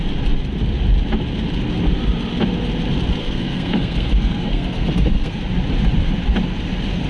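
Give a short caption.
Car cabin noise while driving on a wet road.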